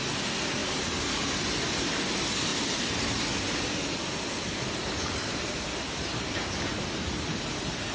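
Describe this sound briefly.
Steady machinery noise of an oil filter assembly line: a continuous mechanical hum and hiss of conveyors and machines.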